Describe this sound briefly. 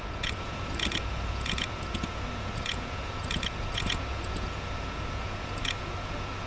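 Computer mouse clicking a dozen or so times at an uneven pace, some clicks in quick pairs, as letters are picked one by one on an on-screen keyboard. Underneath runs a steady electrical hum and hiss with a faint high tone.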